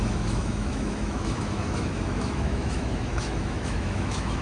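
Car engines idling and creeping in a drive-thru lane: a steady low engine hum over a traffic rumble.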